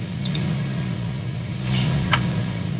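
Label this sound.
computer mouse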